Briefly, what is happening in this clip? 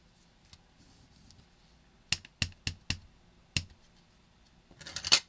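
Sharp clicks and knocks of a hinged stamping platform and rubber stamp being handled, with one short, louder scraping rustle.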